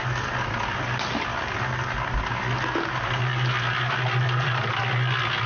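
Firman 120-litre mini concrete mixer running, its drum turning and churning a wet cement, sand and water mix with a steady hum and a gritty swish. A single sharp clink comes about half a second in.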